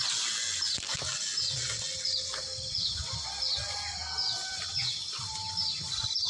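Footsteps on a wet, muddy footpath through garden undergrowth, a soft thud every step or so. Over them a short, high, falling chirp repeats about three times every two seconds, with one sharp click about a second in and a steady high insect buzz starting near the end.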